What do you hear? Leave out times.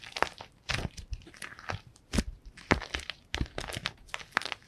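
Dried plaster clay being broken and crushed in the hands: the hard crust cracks and crunches in irregular crackling bursts while the soft clay inside is squeezed and torn.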